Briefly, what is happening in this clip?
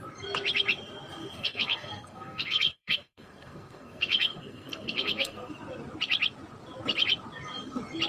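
A caged myna chirping over and over.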